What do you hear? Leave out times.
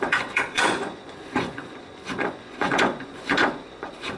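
Gloved hands working cables and fittings at the underside of an electrical junction box.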